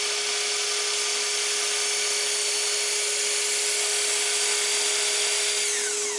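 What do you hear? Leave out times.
Bosch GCM 12SD 12-inch miter saw running at full speed with a thin-kerf Bosch blade while the blade is lowered through a small wood block, with a steady hum underneath.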